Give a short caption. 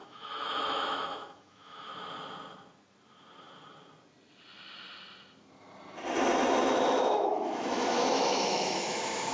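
Creepy breathy vocal horror effect.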